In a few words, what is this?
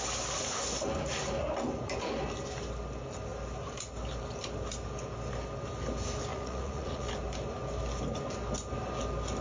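fish cleaning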